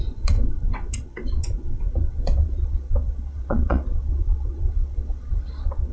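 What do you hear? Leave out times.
Stylus tapping and sliding on the screen of an XP-Pen Artist 15.6 Pro pen display: scattered sharp taps, some in quick pairs, with a few soft scratchy strokes between them, over a low steady hum.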